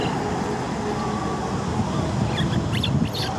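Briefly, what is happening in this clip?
Wind rumbling on the microphone.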